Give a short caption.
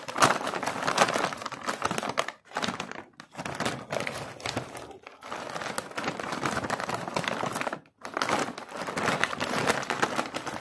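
Plastic packet of dry soya chunks being squeezed and turned in the hands, its film crinkling.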